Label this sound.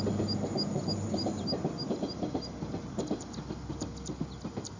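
diesel railcar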